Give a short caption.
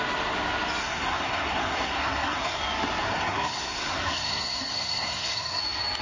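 Pair of GBRf Class 66 diesel locomotives passing slowly: their wheels squeal in long high-pitched tones that slowly rise and fall, over the low rumble of the two-stroke V12 diesel engines.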